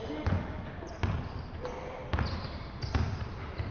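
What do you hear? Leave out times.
A basketball bouncing on a wooden court in a large sports hall, in irregular thumps, with players' voices calling out between them.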